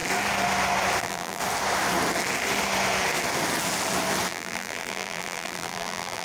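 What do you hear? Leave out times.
Cordless EGO Power+ brush cutter's electric motor running at a steady whine while its cutting head sweeps through thick grass.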